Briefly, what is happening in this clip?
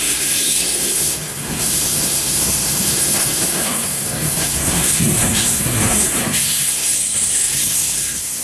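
Loaded freight train of dump cars rolling past close by: steel wheels clattering over the rails with a hissing rush and a thin, high wheel squeal that comes and goes.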